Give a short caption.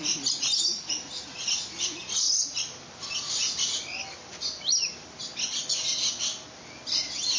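Many aviary birds calling at once, a dense, unbroken chorus of short, high chirps and calls overlapping each other.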